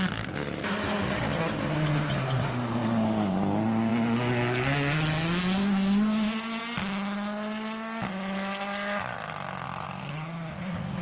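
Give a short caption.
Rally cars at speed, among them a Hyundai i20 N Rally2 and a Toyota GR Yaris Rally1, their 1.6-litre turbocharged four-cylinder engines revving hard up and down through quick gear changes, with several sharp cracks.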